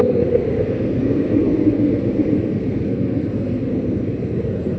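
Motorcycle engine running steadily in slow city traffic.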